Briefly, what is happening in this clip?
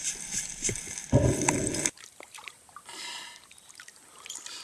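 Underwater sound from a camera held down in a shallow river: faint clicking and crackling as a gloved hand sifts through gravel.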